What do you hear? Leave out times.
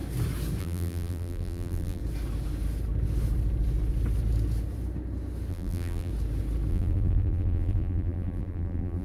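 Car driving slowly on snowy roads, heard from inside the cabin: a steady low rumble of engine and road noise.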